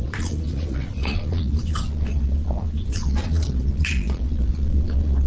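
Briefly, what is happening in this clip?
Close-miked chewing of crisp fried food.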